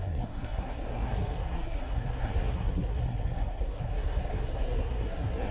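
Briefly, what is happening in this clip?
Wind rushing over the microphone, with road noise, as a Brompton folding bike speeds downhill. A steady hum runs underneath, and a few short louder rushes come through.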